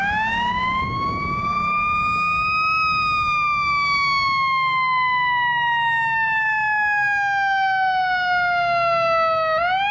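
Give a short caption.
Fire engine's siren wailing in long cycles.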